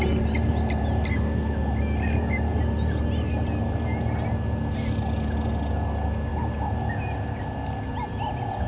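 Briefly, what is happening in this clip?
Morning chorus of many wild birds calling at once: lower calls overlapping constantly under higher chirps and trills.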